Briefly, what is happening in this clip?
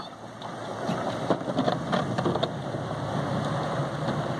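Pickup truck fitted with a front snowplow blade driving past on a snow-covered street: a steady hiss with scattered clicks and crackles.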